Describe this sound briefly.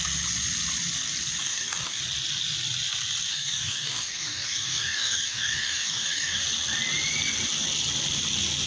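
Small DC motor of a homemade model hand tractor running steadily, a continuous high whir with hiss as it drives the toy along.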